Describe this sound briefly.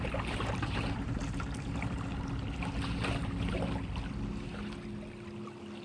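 A loud chorus of cicadas.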